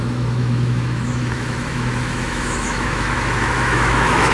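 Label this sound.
finch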